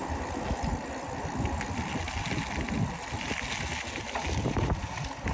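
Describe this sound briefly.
Wind rushing over the microphone of a phone mounted on a bicycle's handlebars while the bike is ridden along a paved road, a steady low rumble.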